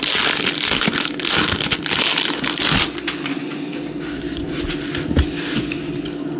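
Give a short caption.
Foil wrapper of a Topps Chrome jumbo pack of baseball cards crinkling and tearing as it is ripped open.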